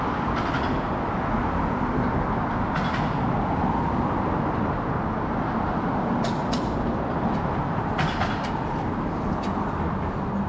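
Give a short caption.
Steady city street traffic noise, with motor vehicles such as cars and buses passing. A few short, sharp clicks or hisses break through it.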